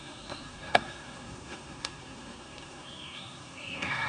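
A screwdriver prying and scraping at a camper's window frame to work loose the sticky sealant, giving a few sharp clicks and taps, the loudest about half a second in. A brief higher squeaking scrape follows about two and a half to three and a half seconds in.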